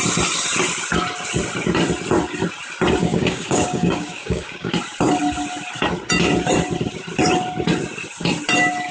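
Metal spoon stirring chopped tomatoes in a small frying pan, with many sharp clinks against the pan that ring briefly. A loud hiss lasts about a second and a half near the start.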